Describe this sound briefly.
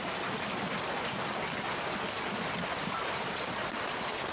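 Ash gourd leaf and lentil pakoras deep-frying in a pan of hot oil, sizzling steadily with scattered small crackles.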